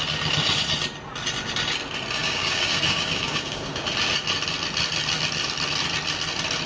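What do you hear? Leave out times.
Wood lathe spinning a large wooden blank while a hand-held turning tool cuts into it: a continuous scraping, tearing cut over a steady low hum from the lathe. The cut breaks off briefly several times where the tool comes off the wood.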